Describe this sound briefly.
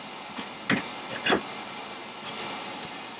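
A hinged wooden countertop lid knocking and clunking as it is handled and swung open.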